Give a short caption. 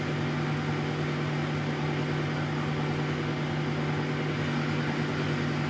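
Weiler Matador SV lathe running steadily at 600 rpm under power feed, its carbide roughing insert turning down the outer diameter of a round bar 1 mm deep. A constant machine hum with steady tones.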